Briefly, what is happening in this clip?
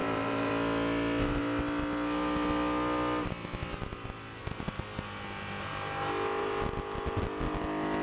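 BMW E92 M3's V8 engine running hard at high revs, heard from inside the cabin.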